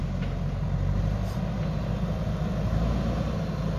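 Diesel engine of a JCB backhoe loader running steadily as the machine drives forward over loose soil, a low rumble.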